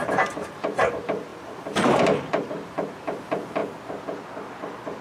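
Cylinder head of a Land Rover 2.5 litre naturally aspirated diesel being lifted off the block: a run of metal knocks and clanks, then one loud heavy thud about one and a half seconds in as the head is set down, followed by a few lighter knocks.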